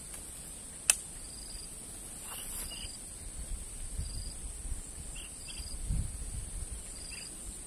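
Steady high-pitched insect chirring, with a short high pip repeating about once a second. A single sharp click comes about a second in.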